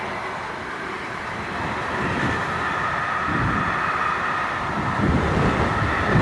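Loaded car-carrier freight wagons rolling past, a steady rumble of wheels on rail with a high ringing whine over it. Wind buffets the microphone now and then in the second half.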